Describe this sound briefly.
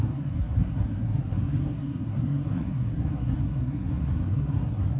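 Steady low hum of a running engine.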